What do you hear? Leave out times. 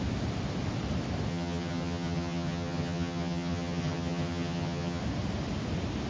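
Whitewater creek and waterfall rushing down a narrow rock gorge: a steady, unbroken rush of falling water, deepest in the low range.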